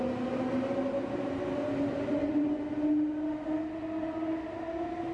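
Meitetsu 5300 series electric train pulling away: its traction motors whine in several parallel tones that rise steadily in pitch as it accelerates, over the rumble of the wheels on the track.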